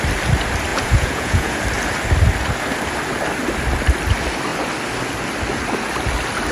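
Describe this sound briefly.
Shallow river rapids.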